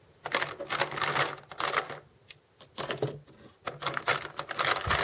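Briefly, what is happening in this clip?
Loose brass rifle cartridges (6.5-284 Norma) clinking and rattling against each other as a hand rummages through a box full of them and sets rounds into a plastic ammo box.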